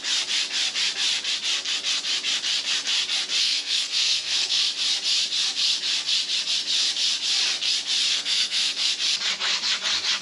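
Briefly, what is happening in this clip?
Cast-iron table saw top being hand-sanded with a used sanding disc: rapid, even back-and-forth scrubbing strokes of abrasive on iron, taking off surface rust.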